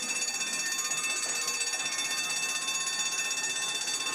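Electric crossbench tramcar under way, giving a steady high whine made of several held tones, like a buzzer, which cuts off abruptly at the very end.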